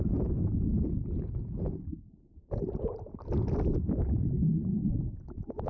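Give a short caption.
Fast water in a water-park rapids channel churning and splashing right against an action camera that dips in and out of the water. The sound turns to a muffled underwater rumble when the camera is submerged.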